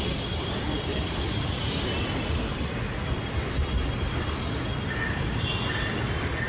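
Steady low outdoor background rumble, with a brief knock about three and a half seconds in.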